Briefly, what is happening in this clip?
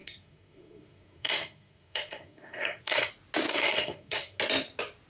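Wooden toy pieces being handled with wooden tweezers and dropped into a plastic basket: clusters of sharp wooden clacks and clicks, separated by pauses.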